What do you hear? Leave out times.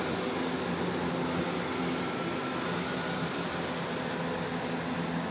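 A few bird chirps and sharp clicks in a quiet wood.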